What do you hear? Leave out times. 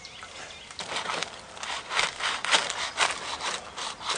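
Liquid pouring and dripping.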